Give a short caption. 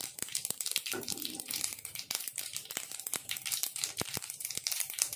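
Mustard seeds crackling and popping in hot oil, a dense, irregular run of sharp pops over a sizzle: the seeds spluttering as a tadka (tempering) starts.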